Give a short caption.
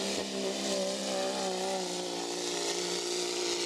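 Modified diesel pickup truck engine held at full throttle under heavy load as it drags a weight-transfer pulling sled, the note staying high and fairly steady with slight wavering.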